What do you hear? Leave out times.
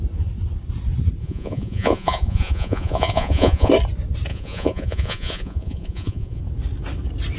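Stainless steel bowls clinking and scraping against each other and a wooden feeding stand as they are handled. The knocks come in scattered clusters.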